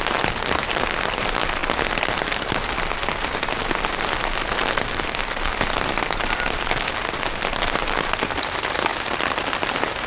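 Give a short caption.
Rain falling on a camping tarp, a dense patter of close drop ticks over a hiss.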